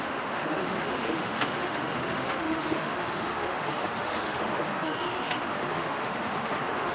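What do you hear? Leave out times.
Accucraft 16 mm scale live-steam Hunslet locomotive and its wagons running slowly on the track, a steady noisy running sound.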